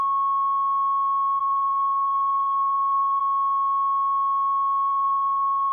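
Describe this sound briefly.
Steady single-pitch line-up reference tone recorded with colour bars at the head of a broadcast videotape.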